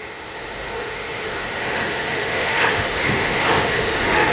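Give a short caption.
Southern Railway Lord Nelson class 4-6-0 steam locomotive No. E850 'Lord Nelson' approaching and growing louder, steam hissing.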